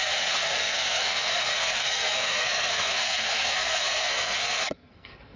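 Handheld hair dryer blowing with a steady, even rush of air, stopping suddenly about four and a half seconds in.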